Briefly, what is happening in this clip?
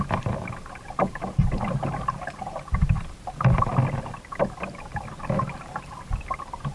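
Kayak paddling on calm water.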